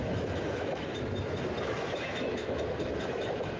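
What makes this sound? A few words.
freight train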